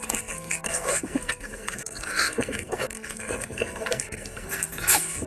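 Close-miked eating: wet chewing, lip smacking and sucking as a man bites into pieces of curried meat and rice eaten by hand, with many small clicks and two louder slurps, about two and a half seconds in and near the end.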